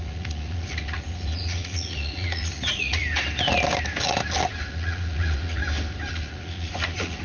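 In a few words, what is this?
bear cubs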